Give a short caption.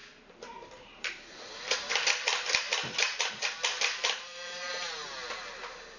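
Battery-powered plastic toy dart gun switched on and firing.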